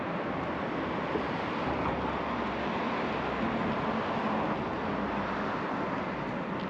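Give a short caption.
Steady city street noise with passing traffic swelling and easing, and a few short sharp clicks.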